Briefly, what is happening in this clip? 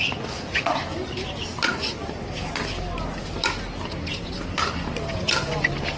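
Pickleball rally: hard paddles striking a plastic perforated ball.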